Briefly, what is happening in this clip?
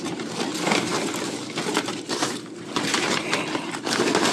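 Shredded newspaper and wrapping-paper packing crinkling and rustling as a hand digs into a cardboard shipping box and lifts out a potted plant, with irregular small crackles throughout.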